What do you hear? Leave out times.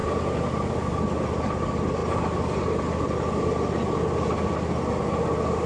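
Miniature passenger train running along its track: a steady rumble with a constant high hum.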